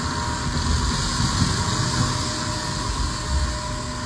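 TICWELL Whale W1 cordless wet-dry stick vacuum running with a steady hiss, sucking dry Cheerios up off the floor.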